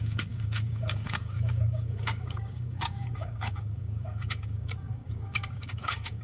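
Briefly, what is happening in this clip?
Irregular clicks, taps and clatter of a drill stand's metal parts being handled and fitted together, a chrome steel column against the cast housing.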